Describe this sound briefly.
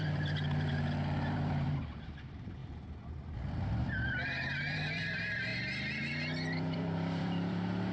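Holden VS Commodore V8 doing a burnout: engine held at high revs, rising and falling with the throttle, while the spinning rear tyres squeal.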